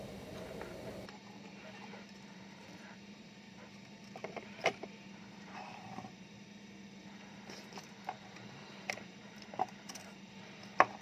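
Handling noise from a radio circuit board and its metal chassis: a handful of faint, sharp clicks and taps, the loudest about four and a half seconds in, over a low steady hum.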